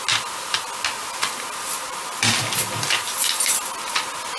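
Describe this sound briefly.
Small hand brayer being rolled over paper on a gel printing plate: a run of irregular light clicks and ticks.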